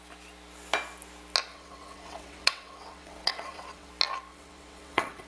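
Chopped garlic being scraped off a bamboo cutting board into a small glass bowl: a metal utensil taps and scrapes on the board's wood and the bowl's glass rim, about seven sharp knocks spread through.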